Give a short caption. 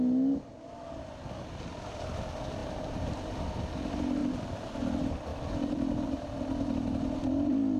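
Onboard sound of a GasGas enduro motorcycle's engine revving up and down as the rider works the throttle on a rough trail. The revs rise and fall repeatedly.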